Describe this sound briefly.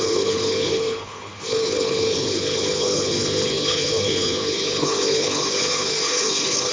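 Small bench grinder running steadily, with a metal microphone tube held against its spinning wheel.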